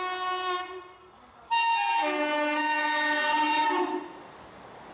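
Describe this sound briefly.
Indian Railways train horns.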